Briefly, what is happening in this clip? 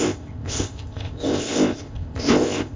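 Close-up mouth sounds of someone slurping and chewing saucy tteokbokki noodles. The sounds come as short bursts.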